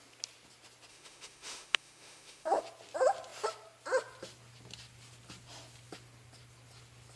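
Young Labrador puppy giving four short whimpering squeaks in quick succession, about two and a half seconds in.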